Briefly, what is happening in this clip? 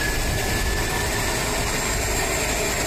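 Tugboat engine running, a steady low drone.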